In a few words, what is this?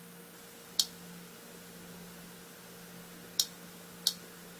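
touchscreen tapping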